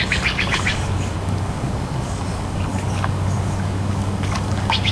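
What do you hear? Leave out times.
Water birds giving short, nasal, pulsed calls now and then over the soft steady sound of a calm lake.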